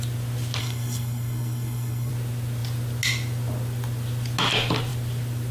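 A few light clicks and taps from handling a cardstock letter and a cordless hot glue gun on a cutting mat: a sharp click a little past two and a half seconds in, then a short cluster of taps around five seconds. A steady low hum sits under it.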